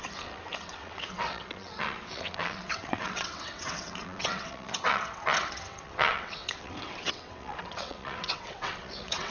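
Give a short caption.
Close-miked eating sounds of chicken leg curry and rice eaten by hand: bites into the drumstick and chewing, heard as a string of short smacks and clicks.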